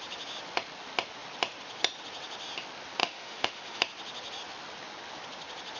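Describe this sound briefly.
Forest ambience.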